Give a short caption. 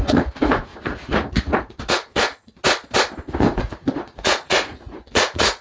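Pneumatic finish nailer firing nails through baseboard into the wall studs.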